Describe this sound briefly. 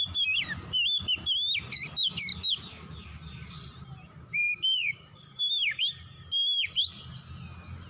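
Oriental magpie-robin (kacer) singing.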